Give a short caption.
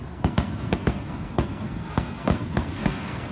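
Aerial fireworks display: a fast, uneven run of sharp bangs from bursting shells.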